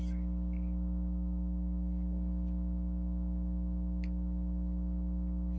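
Loud, steady electrical hum: a low buzz with a stack of evenly spaced overtones that never changes, with a few faint ticks over it.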